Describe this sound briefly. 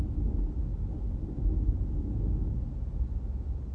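Steady low rumble of a car driving along the road.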